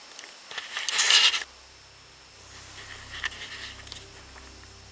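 A brief scratchy, scraping rustle about a second in, followed by a faint steady low hum.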